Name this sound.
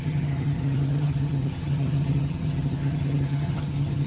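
machine hum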